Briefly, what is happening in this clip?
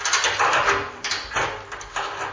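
Adjustable spanner working a new radiator valve insert tight into the radiator: irregular metallic scrapes, clicks and knocks as the spanner turns and is reset on the fitting.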